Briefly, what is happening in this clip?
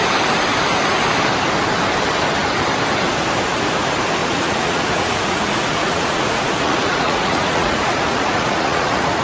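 Flash floodwater rushing and churning, a steady, even rush of water.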